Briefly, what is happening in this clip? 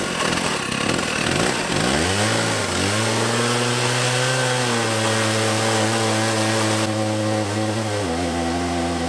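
Two-stroke chainsaw fitted to a homemade chainsaw mill, making a lengthwise rip cut through a log.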